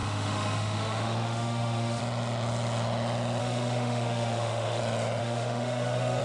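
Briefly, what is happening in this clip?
John Deere diesel farm tractor engine running steadily at full load while pulling a weight-transfer sled.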